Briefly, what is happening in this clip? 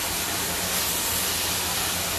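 Handheld salon hair dryer running steadily: an even rush of blown air with a low motor hum underneath.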